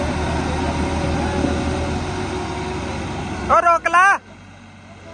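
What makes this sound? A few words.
tractor engine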